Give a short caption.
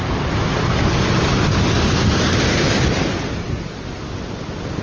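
Surf and wind.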